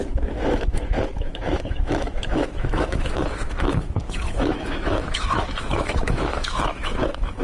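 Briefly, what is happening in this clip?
A person biting and chewing frozen shaved ice in big bites, close to the microphone.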